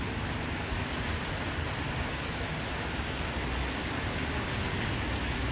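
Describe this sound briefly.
Steady city traffic noise on rain-wet streets: an even hiss of tyres with a low rumble underneath, and no single event standing out.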